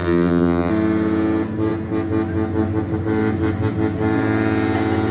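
The Norwegian Epic cruise ship's horn sounding one long, deep blast made of several tones together. The tone wavers and turns rough for about two seconds in the middle, then steadies again.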